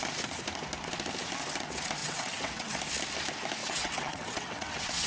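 Aerial fireworks bursting in a dense barrage of sharp cracks and pops, many a second, from crackling shells. There is a louder bang near the end.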